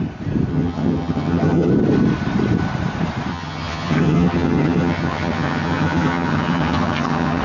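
A Jeep Compass liftgate slams shut with a single thud at the very start. It is followed by low, uneven gusts of wind rumbling on the microphone.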